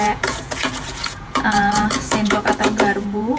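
Metal spoon beating eggs and sugar in a stainless steel bowl: a quick, uneven run of clinks as the spoon strikes the bowl.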